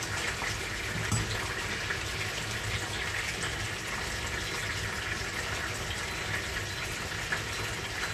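Okra sauce sizzling in a pot on the cooktop, a steady hiss with faint crackling. A single knock comes about a second in.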